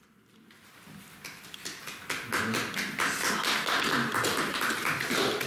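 Audience applause: a few scattered claps that swell into steady, dense clapping about two seconds in.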